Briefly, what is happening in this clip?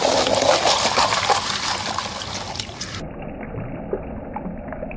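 Plastic gold pan of muddy gravel being worked under creek water: water sloshing and splashing, with many small clicks of grit and gravel against the pan.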